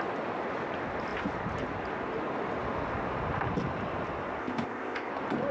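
Steady wind and sea noise on a yacht's deck at night, with a couple of light knocks about two-thirds of the way in and near the end as a small fish is reeled up on the line.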